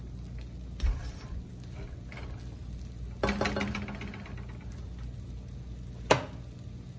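Stir-fried noodles being tossed in a metal wok with a silicone spatula over a light sizzle, with a short rattle of the spatula against the wok a little past halfway. A single sharp knock near the end is the loudest sound.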